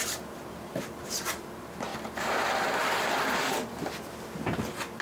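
Foam insert and cardboard packaging of a graphics-card box being handled: a few light taps, then a drawn-out rubbing scrape as a piece slides against the box, ending in a sharp knock as it is set down, followed by small clicks.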